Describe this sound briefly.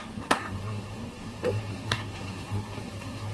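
Spice shakers and bottles clicking, tapping and being set down while raw chicken thighs are seasoned, over a steady low appliance hum. Later come a few faint knife taps on a plastic cutting board as Brussels sprouts are trimmed.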